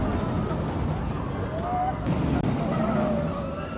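Inverted steel roller coaster train running along the track overhead, its rumble swelling about two seconds in, with people's voices and yells wavering over it.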